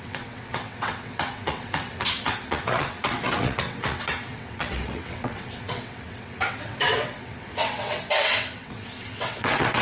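Kitchen knife chopping bird's eye chilies on a cutting board: quick, irregular knocks of the blade against the board. About seven and a half seconds in there is a louder, longer scrape.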